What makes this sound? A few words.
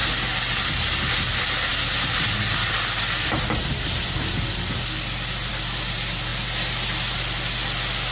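frying food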